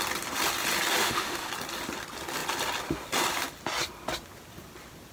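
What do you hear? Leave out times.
Packaging crinkling and rustling as a new pair of shoes is unwrapped and lifted out of its box.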